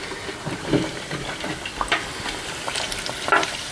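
Breaded patties deep-frying in hot oil in an electric deep fryer: a faint steady sizzle with scattered small crackles.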